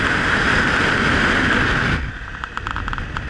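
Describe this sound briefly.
Steady wind and road noise of a Suzuki V-Strom motorcycle riding at highway speed.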